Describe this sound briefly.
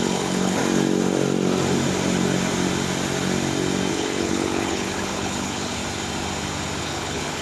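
Demag AC 615 all-terrain crane's diesel engine running steadily while the boom is lowered.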